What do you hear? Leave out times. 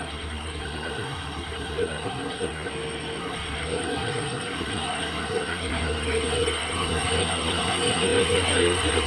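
Twin EMD WDG-4/WDG-4D diesel-electric locomotives with V16 two-stroke engines running under power at the head of a freight train. A steady high whine rides over a low, pulsing engine throb, and the sound grows steadily louder as the locomotives approach and draw level.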